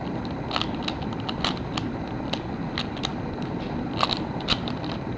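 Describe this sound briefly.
3x3 Rubik's cube being turned fast, its plastic layers clicking in quick irregular runs.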